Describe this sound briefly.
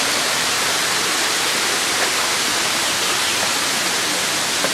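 Steady, even hiss of background noise with a few faint ticks.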